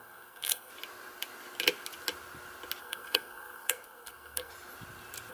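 Small irregular metallic clicks and ticks from a steel hook pick lifting the pins inside the cylinder of a seven-pin brass padlock during single-pin picking, about a dozen over the six seconds.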